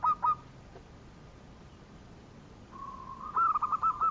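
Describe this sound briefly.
Zebra dove (perkutut) cooing.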